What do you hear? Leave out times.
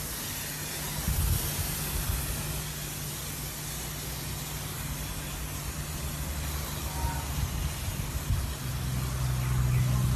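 Hand-pump pressure foam sprayer spraying foam onto a car windscreen: a steady hiss.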